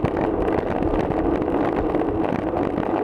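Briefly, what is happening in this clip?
Steady rumble and rush of a road bicycle on the move, with tyres on tarmac and wind over the camera's microphone.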